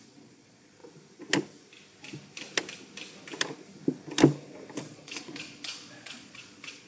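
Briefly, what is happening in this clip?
Desk-type wire cold welding machine being worked by hand: sharp metallic clicks and knocks as the wire is clamped in its dies and pressed.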